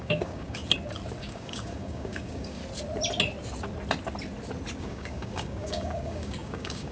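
Close-up eating by hand: chewing and wet mouth smacks with sharp clicks, while a pigeon coos several times in short, arching calls.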